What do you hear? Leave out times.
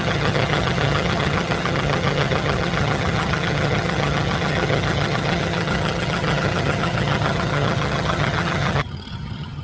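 Tractor engine running steadily and loud, heard from on board the tractor, with a strong low hum.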